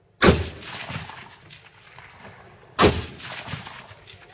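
Two rifle shots on a 300 m shooting range, about two and a half seconds apart, each a sharp crack followed by a long echoing tail.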